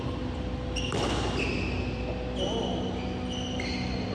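Badminton rally: sharp racket strikes on the shuttlecock, the loudest about a second in, with short squeaks of shoes on the court floor, ringing in a large hall.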